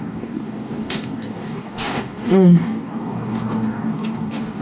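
Close-up mouth and hand sounds of eating boiled crawfish: sharp clicks of shell being cracked and peeled, a wet slurp about two seconds in, and a brief hummed "mm" just after it.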